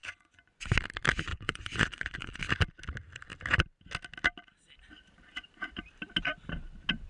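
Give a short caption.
Pedal go-kart clattering and scraping as it rolls over asphalt, in irregular bursts of knocks with short pauses between.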